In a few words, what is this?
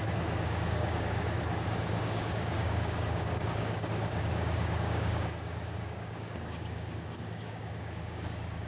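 tank engine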